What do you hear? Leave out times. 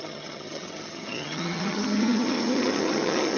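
Vitamix blender.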